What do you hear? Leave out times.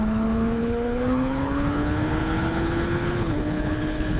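Kawasaki ZX-10R's inline-four engine through a Graves full titanium race exhaust, ridden at freeway speed with wind rushing past. The engine note sags slowly as the throttle eases.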